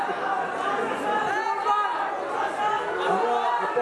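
Crowd chatter: many voices talking over one another in a large hall.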